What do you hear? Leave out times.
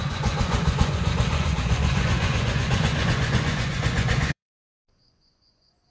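Single-cylinder diesel engine of a công nông farm tractor-truck running with a steady clatter as it pulls its loaded trailer.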